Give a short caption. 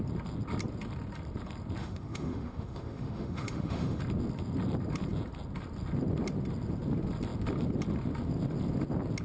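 Wind buffeting the microphone of a handlebar-mounted action camera on a moving bicycle, a loud rumble that swells and eases, with small clicks and rattles from the bike rolling over the path.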